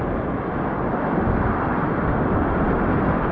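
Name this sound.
whitewater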